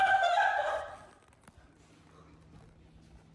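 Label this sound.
laughter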